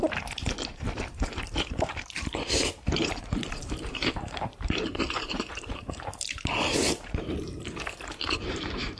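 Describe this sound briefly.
Close-miked eating of cold noodles: wet slurping and chewing with many small smacks and clicks, and several louder slurps along the way.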